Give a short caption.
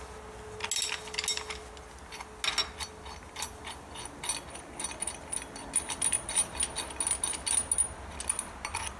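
Ratchet wrench clicking as it turns a hold-down bolt inside an aluminium piston on a milling-machine table, with scattered metal clinks and knocks from the socket and parts.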